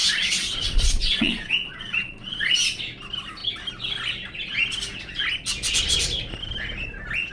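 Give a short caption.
Cockatiels chirping continuously in an aviary, many overlapping short calls.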